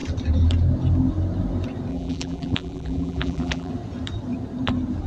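Scania OmniCity city bus running, heard from inside the cabin: a steady low engine rumble and hum with a few faint clicks and rattles.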